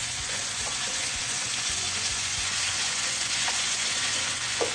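Hot coconut oil sizzling steadily as cooked, mashed potato is added to a tadka of mustard seeds, onions and curry leaves, while a wooden spatula stirs it around the nonstick pan. A light knock of the spatula comes near the end.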